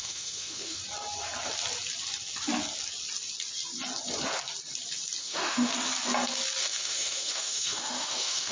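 Chopped red onions and garlic cloves sizzling in hot ghee in a non-stick kadai, with a wooden spatula stirring them near the end.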